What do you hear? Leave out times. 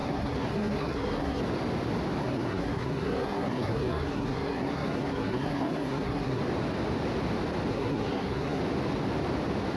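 Godavari River in flood: fast floodwater rushing and churning, a steady, even rush of water noise.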